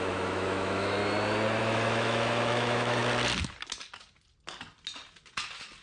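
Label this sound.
combat robot weapon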